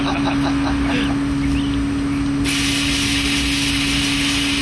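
A steady machine hum, typical of a carpet-cleaning truck mount running. A little over halfway through, water suddenly starts spraying from a makeshift shower head fed with heated water from the truck mount, a loud even hiss that holds on.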